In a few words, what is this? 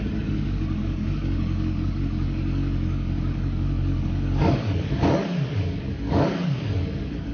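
motorcycle engine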